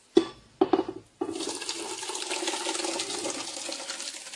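Thick blended vegetable purée (zucchini and carrot for squash caviar) being poured and tipped into a kazan, with a few knocks of the pot first. This is followed by about three seconds of sloshing, splashing pour that tails off.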